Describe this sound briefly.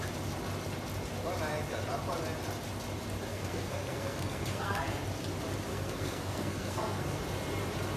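A steady low hum runs throughout, with indistinct voices talking faintly in the background a few times.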